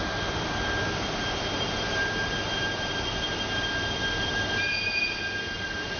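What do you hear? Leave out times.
JR East E3 series 1000 mini-shinkansen train pulling out of a station and running past: a steady electrical whine over wheel and rail noise.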